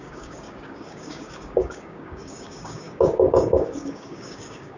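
Felt-tip marker scratching and squeaking faintly on a whiteboard in short strokes as words are written. There are a few short knocks and a quick run of taps about three seconds in.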